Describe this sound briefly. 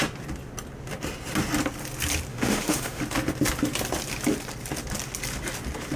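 Plastic shrink wrap being torn and crinkled off a cardboard mini-helmet box, with irregular crackles and a few louder rips as the box is unwrapped and its flaps are opened.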